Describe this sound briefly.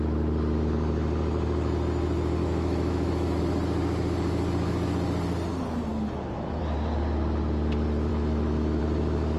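Caterpillar 3406B diesel of a cabover Peterbilt semi pulling hard through the gears. The engine note climbs.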